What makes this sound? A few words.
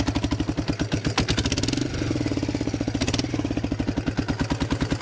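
ATV engine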